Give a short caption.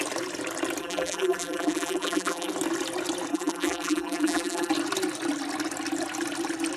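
Kitchen tap running in a steady stream into a ceramic slow-cooker crock, filling it with water over soaking grains.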